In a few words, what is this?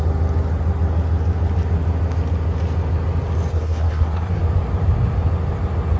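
excavator engine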